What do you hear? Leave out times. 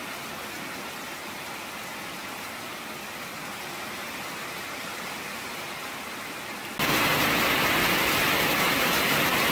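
Heavy tropical rain pouring down, a steady hiss.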